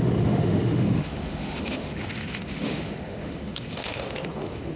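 Crisp crunching as teeth bite into a seaweed-wrapped tuna mayo triangle kimbap, loudest about four seconds in. A low rumble of background noise runs through the first second.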